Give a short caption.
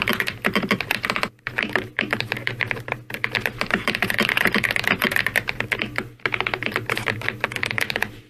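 Fast, continuous typing on an Ikki68 Aurora R2 mechanical keyboard fitted with linear switches, with dense irregular keystroke clacks.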